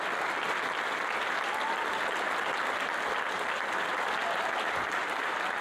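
Audience applauding steadily, with dense clapping throughout.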